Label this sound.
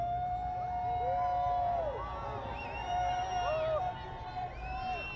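crowd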